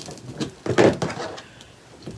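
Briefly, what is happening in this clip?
Rustling and crinkling of purple-and-white mesh ribbon petals being handled and fastened onto a wreath board.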